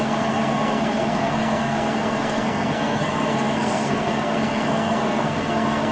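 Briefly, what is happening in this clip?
A steady, unchanging machine-like hum.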